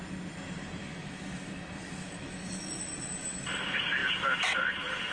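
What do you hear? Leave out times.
Railroad radio scanner chatter.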